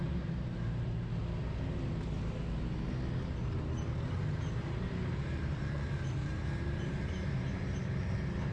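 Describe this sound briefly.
Can-Am Maverick X3 side-by-side driving on a trail, its engine running steadily over a low rumble, the engine note rising and falling a little with the throttle.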